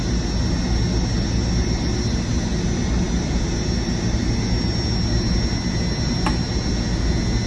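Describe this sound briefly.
Steady machinery hum: a constant low rumble with thin, high whining tones running through it.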